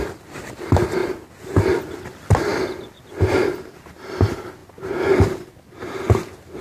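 A hiker breathing hard, about one breath a second, with sharp footstep clicks on the rocky trail between the breaths: the panting of effort on a steep uphill climb.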